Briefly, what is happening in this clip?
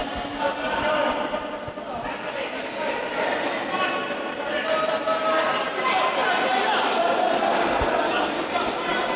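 Indistinct voices of players and people courtside echoing in a basketball gym during a stoppage in play.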